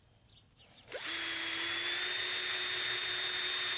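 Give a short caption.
Cordless drill boring a hole through the edge of a vinyl window frame.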